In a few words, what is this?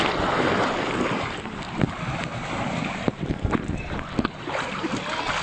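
water splash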